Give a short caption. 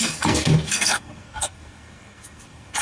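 Wooden high-warp handloom (takabata) in use.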